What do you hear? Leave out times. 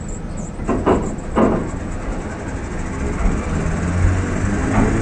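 Kintetsu 2800 series electric train starting off.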